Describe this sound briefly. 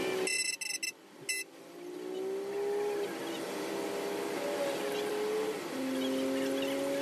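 Bus cruising at motorway speed, heard from inside the cabin: a steady engine and drivetrain drone carrying a whining hum that drifts slowly in pitch.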